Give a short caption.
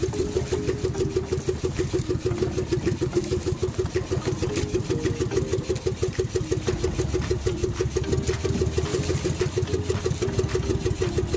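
Small outrigger fishing boat's engine running steadily at low speed, a fast, even pulse that does not change.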